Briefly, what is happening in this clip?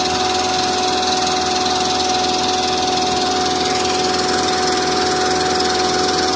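Hitachi Zaxis 110 MF excavator's diesel engine running steadily as it works.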